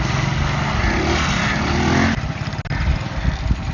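Small motorcycle engines running, with a rise in engine pitch as one revs. About two seconds in the sound changes abruptly to a quieter engine running.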